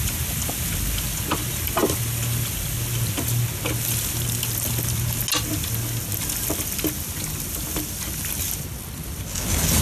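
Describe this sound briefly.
Light clicks of silicone tongs lifting and setting pancake strips.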